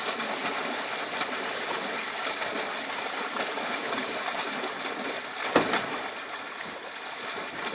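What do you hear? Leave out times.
Water gushing out of a discharge pipe and splashing onto the lake surface as fish are released from a stocking tank.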